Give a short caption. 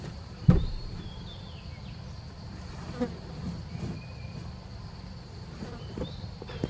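Insects making a steady high-pitched drone over a low hum.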